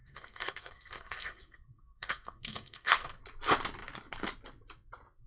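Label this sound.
booster pack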